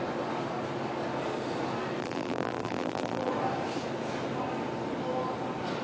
Midtown, Baltimore, MD, USA - Awaiting the Train
Recorded in Penn Station with a H4n Zoom.